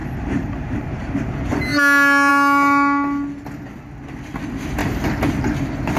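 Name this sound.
freight train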